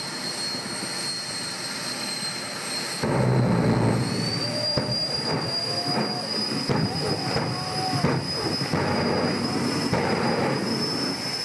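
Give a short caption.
Jet car's turbine engine running: a steady high-pitched whine over a broad rush of exhaust.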